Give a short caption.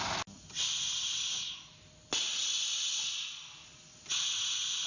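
Plastic sheet grinder with a pull-roll feed running, a steady mechanical drone with a hum.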